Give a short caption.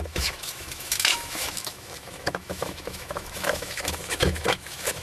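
Screwdriver turning a screw out of a door handle's fitting: irregular metal clicks, ticks and scrapes.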